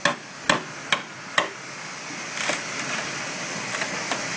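Hammer blows tapping at fibreglass sheathing on a wooden yacht hull, in a steady rhythm of about two a second at first, then lighter taps. There is a short burst of noise about two and a half seconds in.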